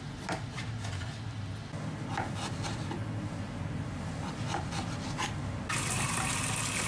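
Kitchen knife slicing raw pork belly on a plastic cutting board, the blade knocking sharply on the board a few times. About five and a half seconds in, a steady hiss of running water starts abruptly.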